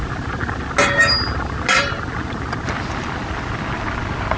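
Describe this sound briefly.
Metal kitchen utensils clinking.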